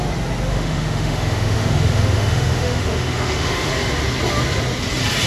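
Steady low rumble of road traffic, swelling about two seconds in, with a short rising hiss near the end.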